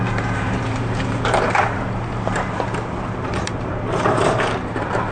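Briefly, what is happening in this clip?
Camera handling noise: scattered knocks, clicks and rustles over a low steady hum.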